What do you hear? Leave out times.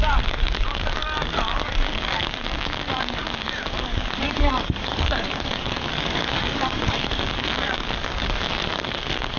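Outdoor football pitch ambience: a steady noisy hiss with gusts of wind rumbling on the microphone, and distant shouts and calls from players on the field.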